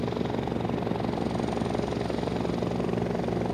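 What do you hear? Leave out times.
Air rescue helicopter approaching to land.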